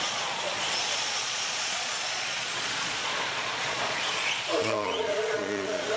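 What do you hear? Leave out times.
A pack of electric 1/10-scale 4x4 short course RC trucks racing on a dirt track: a loud, steady hiss of motors and tyres, with faint whines rising and falling as the drivers throttle up and off.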